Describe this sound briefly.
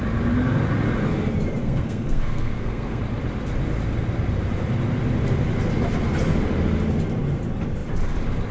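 Engine and running noise of a Mitsubishi Fuso New Aerostar PJ-MP37JK city bus heard from inside.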